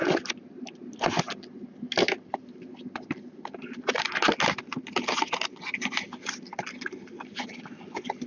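Small cardboard trading-card boxes being torn open and handled by hand: a run of scrapes, rustles and crackles with a sharp click about one and a half seconds in and a dense stretch of crackling around four and a half seconds in.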